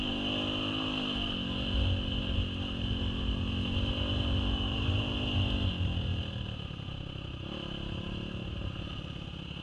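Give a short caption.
Enduro dirt bike engine revving up and down as the bike rides over a rough dirt track.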